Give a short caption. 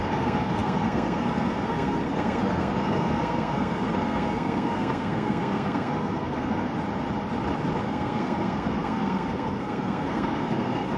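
Suzuki SV650 motorcycle ridden at steady road speed.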